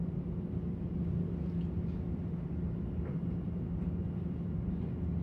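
Room tone: a steady low hum with no speech.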